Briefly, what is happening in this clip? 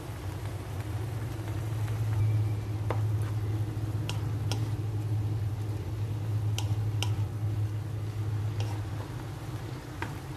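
French beans and minced garlic sizzling in a non-stick pan while a spatula stirs and tosses them, with scattered light taps of the spatula on the pan.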